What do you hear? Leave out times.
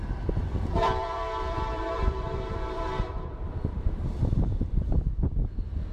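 A CSX freight locomotive's horn sounds four blasts: long, long, short, long. This is the standard grade-crossing signal. Afterwards the rumble of the double-stack intermodal train grows as it comes up and passes, with wind buffeting the microphone throughout.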